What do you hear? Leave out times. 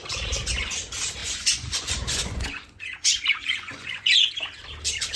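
Pet budgerigars chattering: a steady stream of rapid chirps, warbles and sharp squawks from several birds at once.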